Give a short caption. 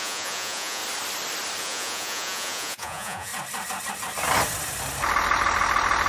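Muddy water rushing steadily over a small weir.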